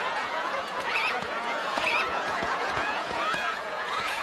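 Sitcom studio audience laughing steadily and hard, with the cast's high-pitched shrieks and yelps over it as they panic.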